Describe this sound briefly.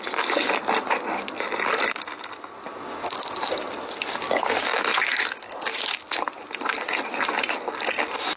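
Close-up wet chewing of spicy cheese-filled sausages: sticky, squishy mouth sounds with many small clicks, coming in uneven bursts as bites are taken and chewed.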